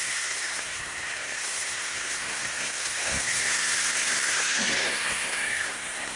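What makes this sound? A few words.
flare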